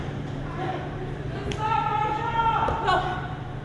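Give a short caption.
A voice calling out in the ring.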